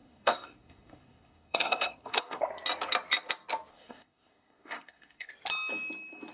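Metal tools and parts clinking and tapping as the workpiece and drill bit are set up in a milling machine vise. About five and a half seconds in, a struck piece of metal rings out like a small bell and fades over a second or so.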